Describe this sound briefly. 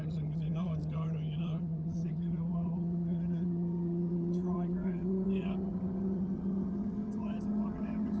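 Car engine heard from inside the cabin under hard acceleration.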